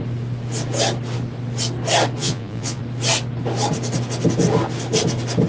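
Paintbrush stroking across a large stretched canvas: faint, dry swishes, spaced out at first, then a quicker run of short strokes from about three and a half seconds in.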